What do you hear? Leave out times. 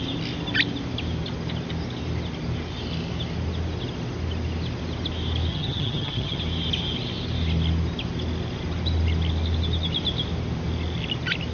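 Birds chirping and trilling on and off over a steady low hum.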